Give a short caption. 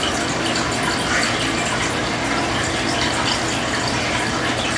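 Aquarium filter running: a steady trickle and dripping of water falling back into the tank, over a constant low electrical hum.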